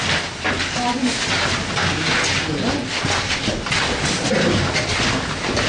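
Footsteps and scuffing of several people walking along the floor of a narrow mine tunnel, with irregular sharp knocks and clicks, the loudest about one and a half seconds in, and faint murmured voices.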